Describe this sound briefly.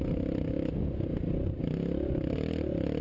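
Off-road vehicle engine running under load along a dirt trail, its pitch rising and falling as the throttle is worked.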